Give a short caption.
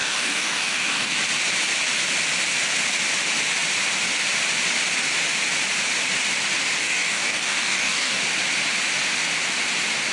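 A waterfall pouring over a rock ledge: a steady, even rush of falling water.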